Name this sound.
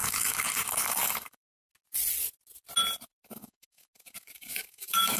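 spoon stirring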